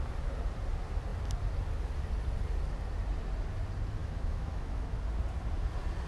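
City street noise: a steady low rumble of road traffic, with no voices.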